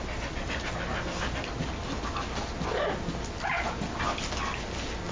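Two dogs, a Plott hound mix and a greyhound–cattle dog mix, play-wrestling: faint panting and scuffling, with two short, slightly louder sounds about two and a half and three and a half seconds in.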